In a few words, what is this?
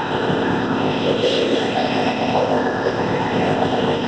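freight train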